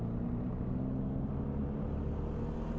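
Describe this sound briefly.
KTM 390 Duke's single-cylinder engine running steadily while riding.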